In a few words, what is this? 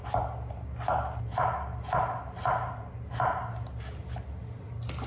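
knife chopping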